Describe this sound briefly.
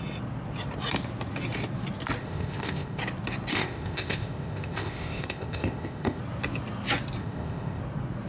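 Grey plastic parts of an Airfix 1/72 Dornier Do 217J-1 kit clicking and tapping against each other and the cutting mat as they are picked up, turned over and set down.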